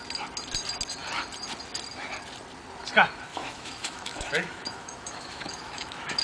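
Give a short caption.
American bulldog making short, scattered vocal sounds during rough play with a toy.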